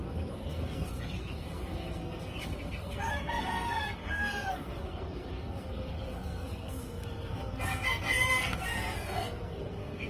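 A rooster crowing twice, once about three seconds in and again about eight seconds in, each crow lasting a second or more, over a steady low background rumble.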